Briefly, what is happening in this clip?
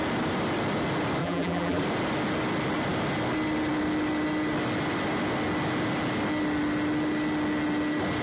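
Electric motor and pusher propeller of a Bixler 3 foam RC plane running steadily in flight, heard from its onboard camera as a constant whine over a rush of airflow.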